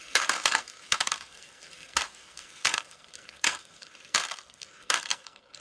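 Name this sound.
marble run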